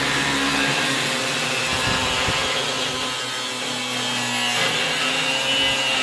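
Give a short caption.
Angle grinder with a cut-off disc cutting through rusted sheet steel of a truck cab floor, running steadily with a high whine and a grinding hiss.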